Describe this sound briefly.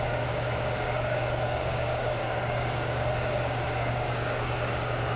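Liquid helium hissing as it flows through the transfer line into the CPU cooling pot.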